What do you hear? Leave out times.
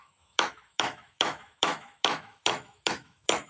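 Hammer striking a wooden formwork plank, driving nails: a few scattered blows.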